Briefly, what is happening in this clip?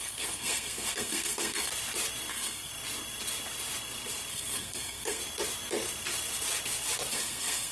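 Shaving brush working soap lather over about six days of beard stubble in circular swirls: faint scratchy rubbing.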